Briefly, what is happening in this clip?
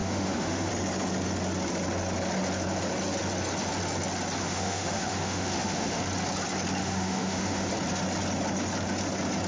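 Kubota DC60 combine harvester's diesel engine running steadily while it cuts rice, its low engine hum overlaid by the even rattle and whir of the cutting header and threshing machinery.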